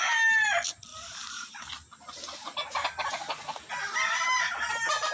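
Gamefowl roosters crowing, with clucking. One crow trails off with a falling tail about half a second in, and another crow runs from about four seconds in to near the end.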